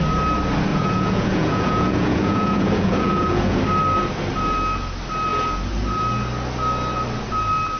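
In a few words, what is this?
reversing alarm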